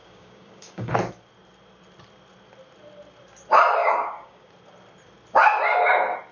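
A dog barking in three separate barks, about a second in, near four seconds and at about five and a half seconds, the later two longer.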